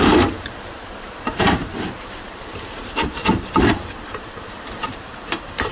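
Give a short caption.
A metal hand tool scraping grooves into an aerated concrete block in scattered short strokes.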